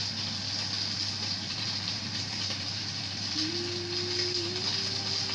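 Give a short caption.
Fish frying in hot oil under a pan lid: a steady sizzle over a low steady hum.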